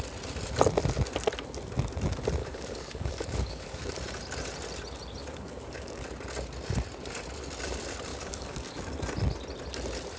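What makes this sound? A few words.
footsteps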